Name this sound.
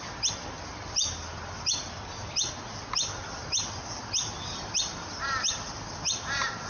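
noisy miner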